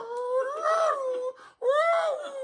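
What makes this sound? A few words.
human voice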